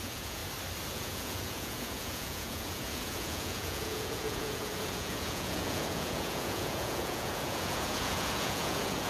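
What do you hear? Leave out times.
Ryko SoftGloss XS rollover car wash running over a pickup.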